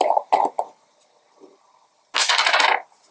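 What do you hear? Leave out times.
Screw cap of a square glass Sailor ink bottle being twisted off: a quick run of short scraping clicks.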